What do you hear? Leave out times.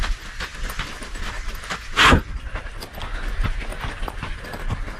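Mountain bike moving along a soft sand track, rattling with irregular clicks and knocks.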